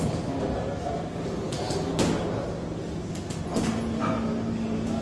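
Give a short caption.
Gym room noise: several sharp knocks and clanks over a steady low hum, with faint voices in the background.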